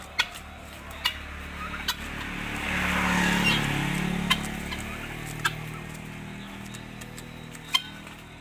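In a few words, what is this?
poultry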